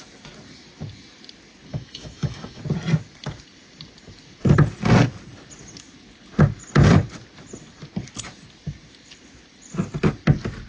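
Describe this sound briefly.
Chef's knife chopping sweet potato on a plastic cutting board.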